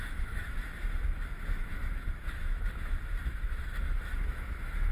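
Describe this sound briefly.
Wind buffeting a GoPro's microphone as its wearer slides down a groomed ski run, with the rush and scrape of the board over packed snow.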